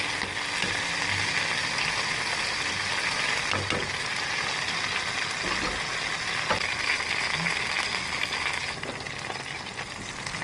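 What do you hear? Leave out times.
Battered food pieces deep-frying in hot oil in a small pot, with a loud, steady sizzle and the odd clink of tongs or a spoon against the pot.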